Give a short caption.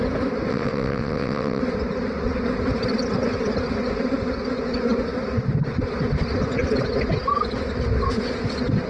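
A large swarm of honey bees buzzing steadily, a dense continuous hum, with scattered short sharp clicks.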